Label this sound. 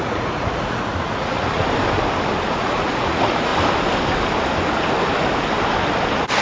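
stream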